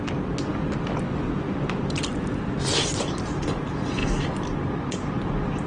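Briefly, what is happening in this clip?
A person chewing a mouthful of food close to the microphone: soft, wet squishing mouth sounds and small clicks.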